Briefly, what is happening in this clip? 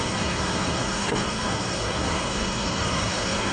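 Steady rushing of a stream, with scattered sharp knocks and clicks.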